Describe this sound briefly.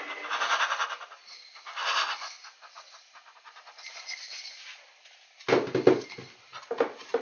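Kitchen clatter as a cupboard is opened and a glass coffee jar and crockery are handled, with clinks and knocks coming in irregular bursts.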